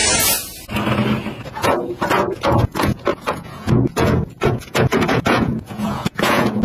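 Clear plastic wrap crinkling as it is pulled off a plastic storage cart, followed by a run of sharp knocks and clunks from the slotted plastic baskets and the aluminium drink cans set into one. A second burst of rustling comes near the end.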